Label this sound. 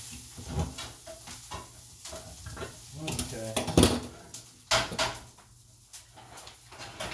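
frying pan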